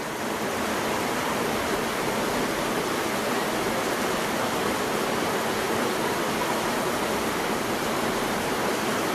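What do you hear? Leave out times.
Heavy rain pouring down steadily, a dense even hiss.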